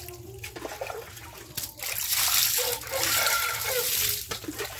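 Water poured from a small plastic bucket over a dog being bathed, splashing off its back onto wet ground. The pouring and splashing are loudest from about two seconds in until near the end.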